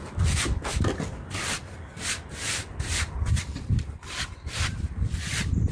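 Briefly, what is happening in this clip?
Mason's trowel scraping and smoothing wet cement render on a brick pillar, with irregular sharp scrapes and clicks as the steel meets mortar and brick.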